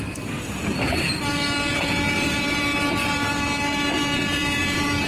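Freight train wagons rolling past on the track, a steady rumble with occasional sharp clacks of the wheels over the rail joints. From about one and a half seconds in, a long steady horn sounds until near the end.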